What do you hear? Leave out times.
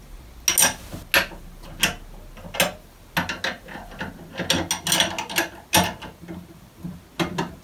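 A ratchet wrench clicking in irregular bursts as it turns the screw of a bearing extractor, drawing a crankshaft bearing out of a moped engine case.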